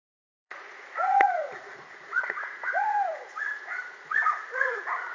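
Many short animal calls overlapping, several of them arched notes that slide down in pitch, starting about half a second in. Two sharp clicks come through, one near the start of the calls and one near the end.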